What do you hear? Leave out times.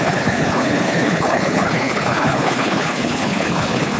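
F-16 fighter jets' turbofan engines running on the flightline while the jets taxi: a steady jet rumble with a high whine.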